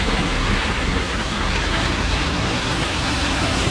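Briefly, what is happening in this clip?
Steady hiss of rain and car tyres on a wet city road, over a low rumble.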